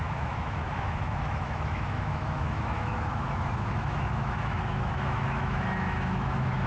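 A brand-new OS 55 AX glow engine, still being broken in, drones steadily as it powers a radio-controlled aerobatic airplane in flight. A steady hiss runs underneath, and a few sharp clicks come near the end.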